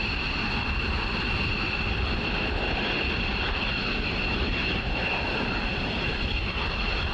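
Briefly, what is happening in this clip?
Twin jet engines of F-15J fighters running at low, taxi-level power: a steady whine with two high, unchanging tones over a constant rush of jet noise.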